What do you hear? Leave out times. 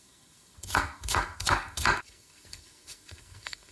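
Chef's knife chopping vegetables (onion, carrot, shiitake mushroom) on a wooden cutting board. The strokes come in quick runs of sharp knocks against the board, with pauses between the runs.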